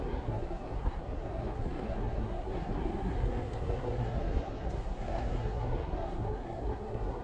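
Wind rushing over the action camera's microphone and mountain-bike tyres rolling fast on asphalt: a loud, steady rumble with a faint constant hum running through it.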